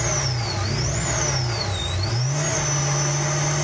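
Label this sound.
car engine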